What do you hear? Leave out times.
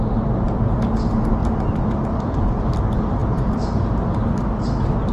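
Eastern gray squirrel chewing food: many small, quick clicks over a steady low background rumble.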